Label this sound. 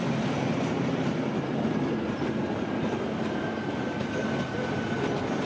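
diesel train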